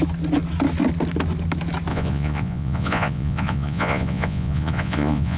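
Steady low electrical hum of a backpack electrofishing unit, with a quick run of knocks and rattles about a second in as the catch is handled at a plastic bucket, and a few lighter clicks later.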